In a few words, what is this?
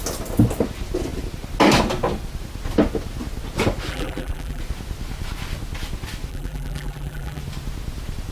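spray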